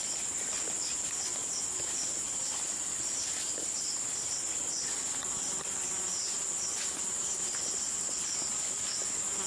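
Outdoor insect chorus: a steady, high-pitched drone with softer chirps pulsing under it, and a few faint clicks.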